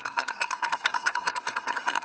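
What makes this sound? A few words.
steam engine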